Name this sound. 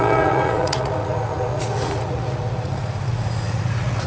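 train horn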